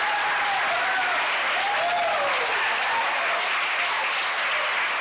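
Crowd of dancers applauding and cheering, with a few voices whooping in the first couple of seconds.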